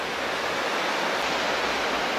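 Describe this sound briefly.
A mountain river rushing over rapids.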